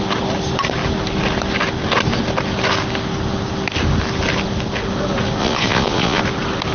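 Softball fielding practice: about a dozen irregular sharp knocks and claps of the ball, glove and bat over a steady low hum.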